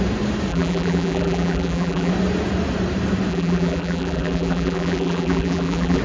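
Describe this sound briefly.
Empty ethanol tank cars of a freight train rolling by, a steady rumble of steel wheels on rail.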